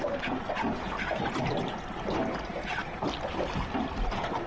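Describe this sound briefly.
Small waves lapping and slapping irregularly against the hull of a small aluminium boat drifting on calm sea.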